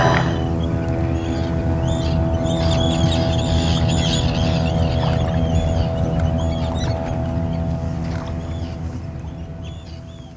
Isle of Eigg - Sitting In an Eigg: Birds & Children Against Propellers
Recorded with a stereo pair of DPA 4060s and a Sound Devices MixPre-3
UK, 3 July 2019